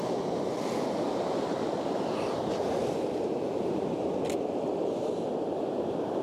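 Steady rush of sea surf breaking on a shingle beach, mixed with wind buffeting the microphone, with a few faint brief high ticks in the second half.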